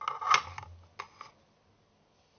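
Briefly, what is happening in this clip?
Small-scale handling of toy cooking pieces.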